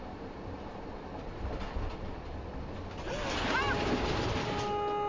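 Road and engine noise inside a car, growing louder, then hard braking with a loud hiss and short tyre squeals about three seconds in, followed by a car horn blaring steadily near the end as a red SUV cuts across in a near miss.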